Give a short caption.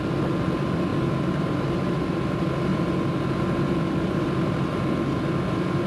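Boeing 777-200ER's Rolls-Royce Trent engines at takeoff thrust, heard inside the cabin over the wing: a loud, steady roar with a high fan whine. It stays even through liftoff and the initial climb.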